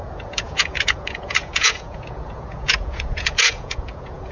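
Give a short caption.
Metal clicks and clinks from a hand-held steel zipline passive braking trolley being handled: its plates and cable-tethered safety pin knocking and sliding against each other.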